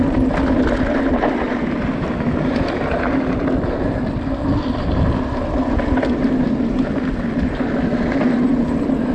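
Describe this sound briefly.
Mountain bike rolling down a dirt trail: steady tyre and wind rumble with frequent rattles and knocks from the bike over rough ground.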